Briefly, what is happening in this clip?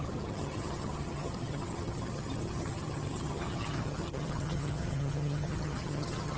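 Thick sauce with chicken pieces bubbling and sizzling gently in a non-stick wok as a steady, even hiss.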